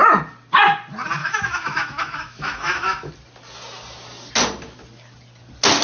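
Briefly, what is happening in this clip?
German Shepherd puppy barking and yipping while play-fighting with a cat.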